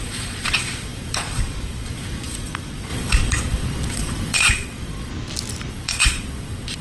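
Metal spoon clinking and scraping against an open sugar canister as sugar is scooped out, a series of faint, irregularly spaced clicks.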